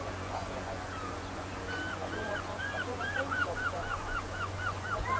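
Gull calling: a faint run of about a dozen quick, repeated yelping notes starting about two seconds in and coming closer together, over a low steady hum.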